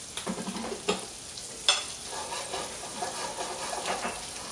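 Chopped red Italian garlic sizzling in butter in a stainless-steel skillet, stirred with a utensil that scrapes and knocks against the pan, with one sharp clink about one and a half seconds in.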